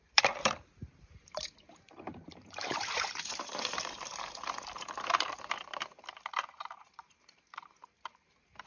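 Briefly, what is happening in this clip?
Water splashing and dripping as small toy cars are dunked by hand into a clear plastic tub of water and lifted out, in several separate bursts with quiet gaps between.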